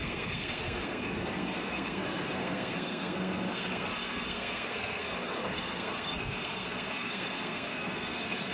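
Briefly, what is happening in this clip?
Short SD3-60 Sherpa's twin Pratt & Whitney Canada PT6A turboprop engines running at taxi power as the aircraft taxis past, a steady high turbine whine over a broad propeller rush.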